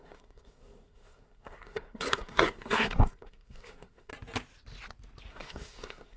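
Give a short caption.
Paper being handled and folded.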